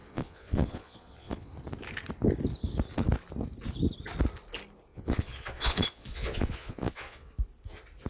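Footsteps on a concrete floor scattered with brick rubble and debris, a knock or scrape about every half second at a walking pace, with a few faint high chirps in between.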